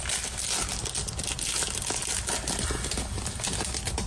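Foil wrapper of a Pokémon trading card booster pack being torn open and crinkled by hand: a run of irregular, sharp crackles.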